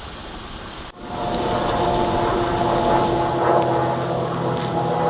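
Flowing river water as an even rushing hiss for about a second, then an abrupt cut to an airplane flying overhead: a steady engine drone with several held tones.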